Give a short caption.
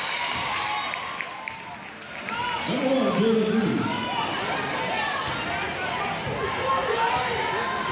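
Basketball game in a gym: the ball dribbling on the hardwood floor, shoes squeaking, and spectators' voices.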